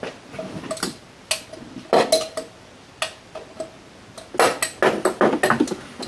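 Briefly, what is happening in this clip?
Scattered sharp metallic clicks and clinks of a hand tool against bolts and brackets in a car's engine bay while working at a stubborn bolt.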